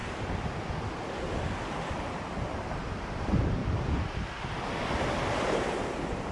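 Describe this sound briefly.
Ocean surf breaking and washing up the beach at the water's edge, with wind buffeting the microphone in gusts.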